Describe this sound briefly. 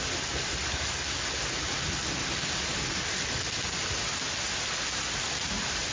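Heavy rain pouring steadily onto pavement and grass.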